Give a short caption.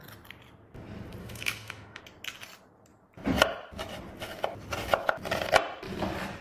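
Chef's knife cutting an onion on a wooden cutting board: crisp crunching slices.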